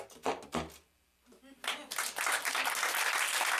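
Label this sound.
saxophone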